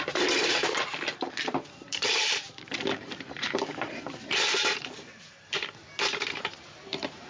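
Sea snail shells, spider conchs among them, clattering against each other and a stainless steel pot as they are loaded in for steaming: three louder rattling bursts, then lighter scattered clicks.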